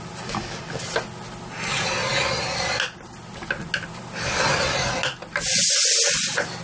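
Scoring stylus drawn along the grooves of a scoring board, pressing score lines into cardstock: three scraping strokes of about a second each, with a few sharp clicks as the tip is set down and lifted.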